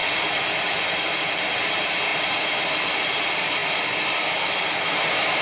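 Gas brazing torch burning with a steady, loud hiss as its flame heats a copper suction-line joint; a little louder about four and a half seconds in.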